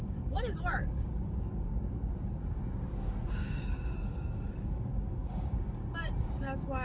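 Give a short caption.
Steady low road and engine noise inside a moving car's cabin.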